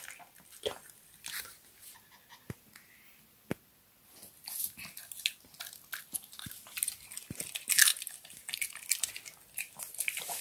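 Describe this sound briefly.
Maltese dog biting and chewing pieces of raw cucumber: a run of crisp, wet crunches.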